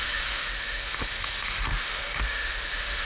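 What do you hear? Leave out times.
Electric go-kart motor whining, its pitch rising again and again as the kart accelerates out of each corner, over a steady low rumble. A few sharp knocks come through along the way.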